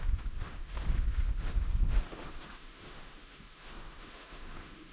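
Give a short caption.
Footsteps of hikers walking through long grass on a hill path, an uneven run of soft steps and rustles.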